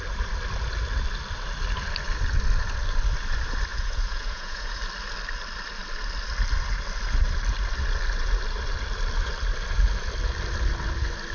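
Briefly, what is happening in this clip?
Steady water circulation in a large reef aquarium, heard underwater: a low rumble with gurgling, hissing flow.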